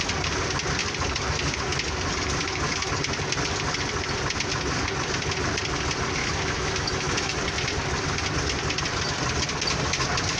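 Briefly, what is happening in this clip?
Tractor engine running steadily as the tractor drives along, heard from inside the cab.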